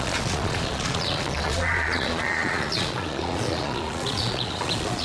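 Birds chirping with quick, short falling notes repeated throughout, and two louder calls a little over one and a half seconds in.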